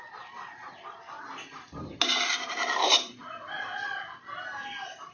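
A rooster crows about two seconds in, harsh at the start and then drawn out, with chickens clucking around it.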